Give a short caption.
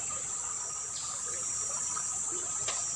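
Steady insect chorus.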